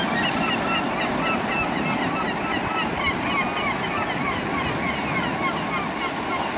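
Many seabirds calling over the sea, a dense chorus of short, high, repeated calls overlapping one another, over a steady rush of waves and wind.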